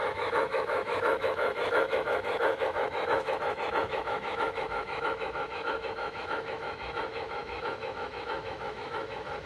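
Model Union Pacific 844 steam locomotive's sound system giving an even, rapid chuff, several beats a second, over the hum of its wheels and motor on the track. It fades steadily as the engine runs away.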